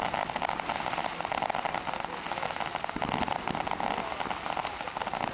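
Fireworks going off in a dense, continuous crackle over a steady hiss.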